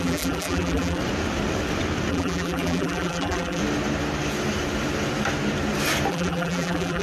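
A few light clicks of wires and crimped ring terminals being handled in a pool pump motor's terminal compartment, over a steady background hum that grows a little fuller about three seconds in.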